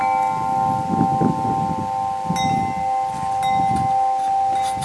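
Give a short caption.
Tubular metal wind chimes ringing, several notes struck one after another and each ringing on so they overlap, over a low, uneven rumble.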